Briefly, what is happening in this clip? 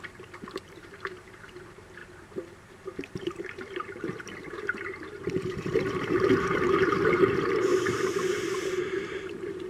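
Scuba diver's exhaled bubbles from the regulator rushing and gurgling past the underwater camera.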